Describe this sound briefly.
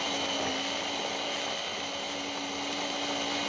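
Ninja Ultra Prep food processor's power-pod motor running steadily, its blades churning a thick mix of butter, sugar and egg.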